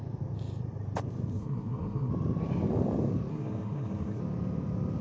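A road vehicle's engine and road noise while driving, a steady low rumble with a faint steady whine. There is a single sharp click about a second in.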